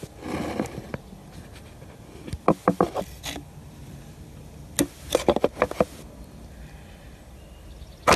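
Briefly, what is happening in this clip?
Screwdriver tip clicking and scraping against the shift-linkage clip of a Mercury 15 hp outboard's lower unit as it is pried up. Sharp clicks come at irregular intervals, about a dozen in all.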